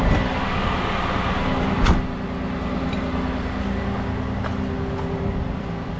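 Rollback tow truck's diesel engine idling steadily, with one sharp knock about two seconds in as the cab door is shut.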